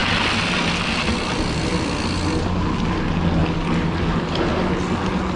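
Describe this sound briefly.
A mountain bike ridden along a dirt trail, a steady rushing noise of riding.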